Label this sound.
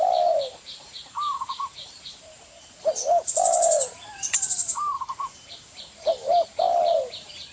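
dove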